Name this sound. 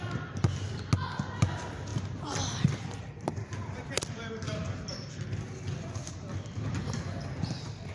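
basketball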